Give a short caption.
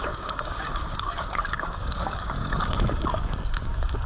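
Water sloshing and gurgling.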